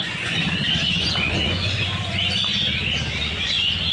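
Several small birds chirping and twittering throughout, over a low steady hum.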